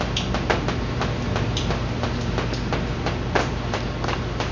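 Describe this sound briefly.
Irregular light clicks and taps of hands handling and twisting wire connections inside a plastic electric fan housing, over a steady low hum.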